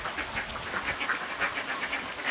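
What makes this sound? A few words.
duck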